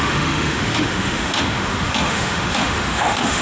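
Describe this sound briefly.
Heavy construction machinery running steadily with a low diesel engine rumble.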